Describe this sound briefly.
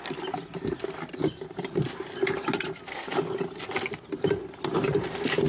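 A long spoon stirring chopped fruit and ice in water inside a large glass jar, with irregular clinks and taps against the glass.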